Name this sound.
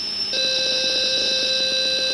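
cassette data tones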